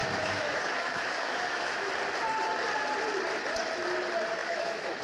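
Crowd applauding in a sports hall, with a few voices calling out over it; the clapping dies down slightly near the end.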